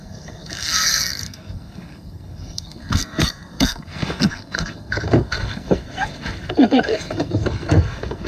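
Spinning reel and rod being handled up close: irregular clicks and knocks of the reel's metal parts, after a short hiss about half a second in.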